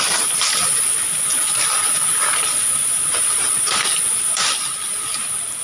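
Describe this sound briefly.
Leaves and twigs rustling and swishing as a thin branch is pulled down through the undergrowth and cut with a machete.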